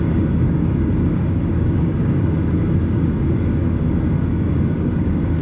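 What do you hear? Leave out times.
Steady low drone inside the cabin of a Boeing 737-800 in flight, from its CFM56-7B turbofan engines and the airflow over the fuselage, heard from a window seat over the wing. A few faint steady whine tones sit above the drone.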